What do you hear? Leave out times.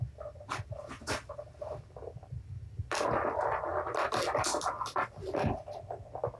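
Kittens batting the balls in a plastic Tower of Tracks cat toy: balls rolling round the tiers with a rumble, and many sharp clicks and knocks as they hit the track walls.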